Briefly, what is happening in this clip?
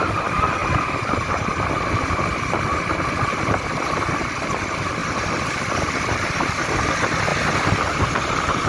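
Steady engine and wind noise of a moving motorbike on the road, with a steady high whine over it.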